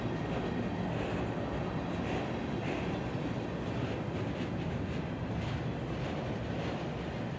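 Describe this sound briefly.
Freight train's cars (covered hoppers, tank cars and boxcars) rolling past close by: a steady rumble of steel wheels on rail.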